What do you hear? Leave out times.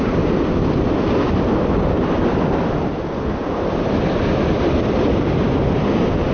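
Sea waves washing against the shore, with wind buffeting the microphone.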